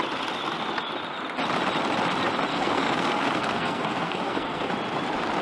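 Two battery-powered kids' ride-on toy John Deere tractors driving along, their hard plastic wheels rolling over gravel and packed dirt with a steady crunching rattle.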